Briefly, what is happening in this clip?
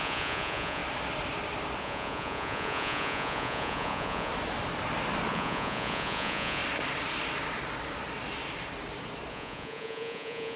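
Airbus A380's four Rolls-Royce Trent 900 jet engines running as the airliner taxis, a steady whoosh with a faint whine.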